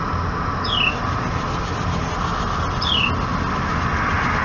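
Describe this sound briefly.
Carolina wrens at the nest.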